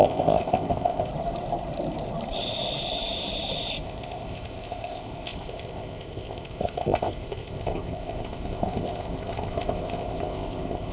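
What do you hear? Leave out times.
Scuba diver breathing through a regulator underwater.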